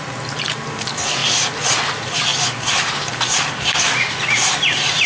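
A hand mixing semolina and flour with water in a steel bowl: soft, irregular gritty rustling and scraping strokes as the dry mix is worked toward a dough. A few faint high chirps come near the end.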